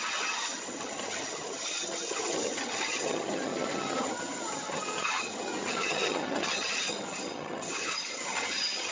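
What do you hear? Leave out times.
Passenger coaches of the KA Argo Parahyangan passing at close range, wheels rumbling and clattering over the rails.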